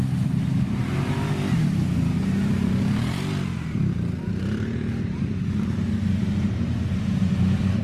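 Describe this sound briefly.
Off-road vehicle engines, a side-by-side UTV and ATVs, running as they drive through muddy water. The engine note holds steady.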